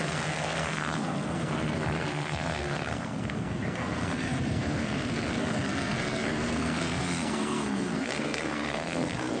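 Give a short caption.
A pack of motocross dirt bikes racing, many engines revving up and down at once in overlapping, wavering pitches.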